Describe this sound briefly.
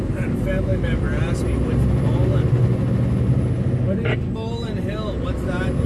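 Heavy truck's diesel engine heard from inside the cab while driving, a steady low drone that eases off and builds again a few times.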